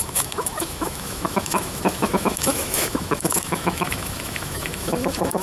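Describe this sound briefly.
Backyard hens clucking quietly while they feed, short calls scattered through, mixed with many brief clicks and taps.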